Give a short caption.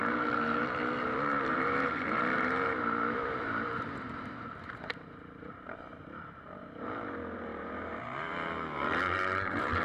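Motocross bikes racing on a dirt track.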